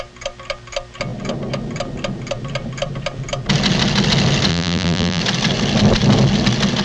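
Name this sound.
rumble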